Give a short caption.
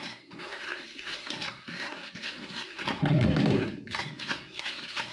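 Wire whisk scraping and ticking quickly through dry flour in a mixing bowl, a fast run of small scratchy strokes.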